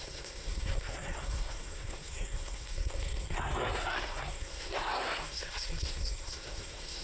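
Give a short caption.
A person swimming and wading through a shallow canal.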